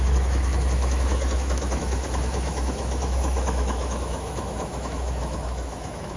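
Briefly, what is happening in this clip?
Aster live-steam model LNER B1 locomotive with its coaches running past close by, its rapid exhaust beats and wheels rumbling on the track.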